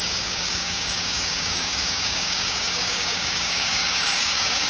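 Steam hissing steadily from a DRG class 52 steam locomotive's open cylinder drain cocks, a continuous loud jet of venting steam with no exhaust beats.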